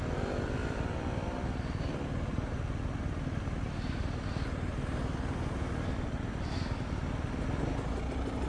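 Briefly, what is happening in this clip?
Adventure motorcycle engine running, its pitch rising and falling repeatedly as the throttle opens and closes.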